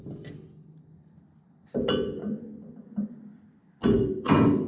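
A steel race driver knocked down onto new bearing races in the hub of a John Deere 750 drill's disc opener, the steel disc ringing: three sharp metal clinks, one about two seconds in and two close together near the end. The knocks check that the races are fully seated.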